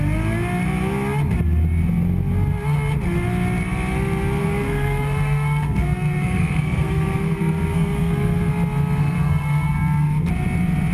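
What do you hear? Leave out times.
Ferrari 599XX Evo's V12 racing engine heard from inside the cockpit, lapping at full pace: loud, its pitch repeatedly climbing under acceleration and dropping through downshifts into the corners.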